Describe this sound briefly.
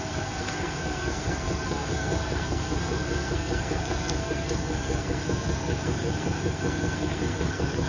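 Front-loading washing machine running with a load of Birkenstock sandals in the drum: a steady motor hum with a few steady tones.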